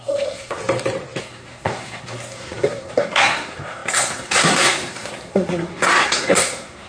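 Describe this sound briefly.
Puppies playing.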